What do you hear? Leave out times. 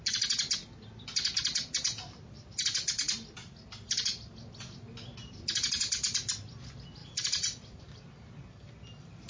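Eurasian tree sparrow chattering in quick, dense trains of chirps, repeated in short bursts: the fast 'nyerecet' chatter of a fighting sparrow.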